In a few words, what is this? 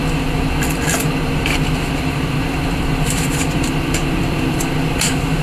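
card handling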